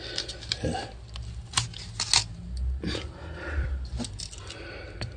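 A cardboard matchbox and a wooden match being handled: scattered small clicks and brief scrapes as a match is slid out of the box and taken between the fingers.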